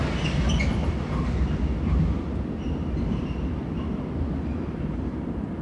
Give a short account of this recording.
pedestrian bridge, different trains, bikers, pedestrian, flies and a dog passing at different speeds on a late spring evening, nice weather.